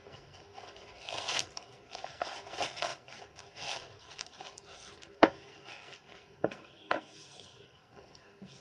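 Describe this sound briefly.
Paper wrapping crinkling and rustling as a package is unwrapped by hand, with several sharp knocks.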